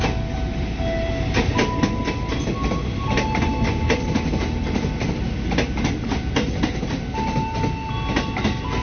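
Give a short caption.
Tokyo Metro 6000 series electric commuter train rolling slowly past.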